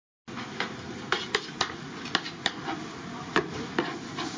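Fish cakes frying in hot oil, a steady sizzle that cuts in abruptly about half a second in, with a dozen or so sharp, irregular clicks and taps over it.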